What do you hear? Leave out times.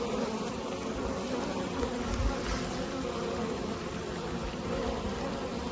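A mass of honey bees in a screened shipping package buzzing, a steady, even hum of many bees with no break.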